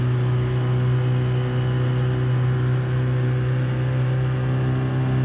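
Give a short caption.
Evinrude outboard motor pushing the boat at speed.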